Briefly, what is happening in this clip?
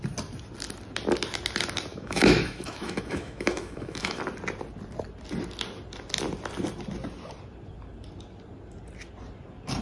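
Snap-off utility knife slicing through packing tape and cardboard on a parcel, with tape tearing and crinkling in irregular scrapes and snaps.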